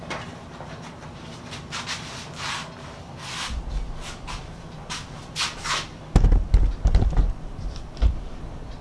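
An old Dayton quarter-horsepower electric motor running a motor arbor with a large 3M abrasive wheel: a steady hum with repeated short rasps. It runs somewhat out of balance from the wheel's heavy rotating mass. A run of heavy thumps comes about six seconds in, with one more a second or so later.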